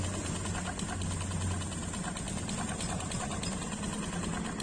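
Small motorcycle engine idling: a steady hum with fast, light, even ticking.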